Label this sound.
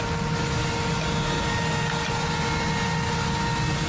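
mechanical hum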